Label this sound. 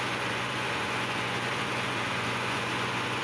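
diesel engine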